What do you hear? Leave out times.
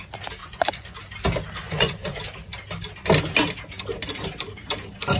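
Mechanical mantel clock ticking faintly, with louder clicks and knocks as its hinged glass bezel is opened and its minute hand is turned by hand.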